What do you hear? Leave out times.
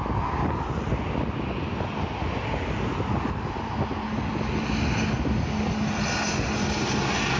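High-wing twin-turboprop airliner on final approach passing low overhead.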